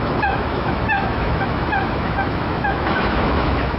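Short, repeated bird calls, about two a second, each a brief pitched note over a steady outdoor background hiss.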